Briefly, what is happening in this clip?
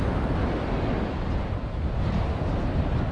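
Small surf breaking and washing up a sandy beach, with strong wind buffeting the microphone as a low rumble.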